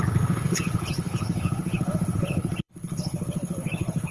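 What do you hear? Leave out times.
Motor scooter engine idling with a steady fast pulse.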